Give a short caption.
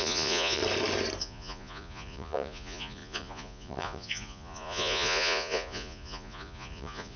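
Close-miked eating sounds of a dumpling and clam noodle soup: wet chewing and mouth clicks throughout.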